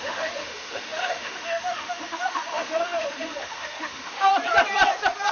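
Water splashing in a swimming pool as a swimmer thrashes through it and climbs out by the ladder, with men's voices shouting over it. The voices grow louder about four and a half seconds in, with a few sharp knocks.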